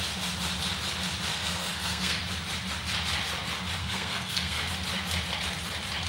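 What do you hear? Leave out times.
Steady hiss of slip solution sprayed from a spray bottle onto a minivan windshield, mixed with the crinkle of a large sheet of clear window-tint film being handled and laid on the wet glass.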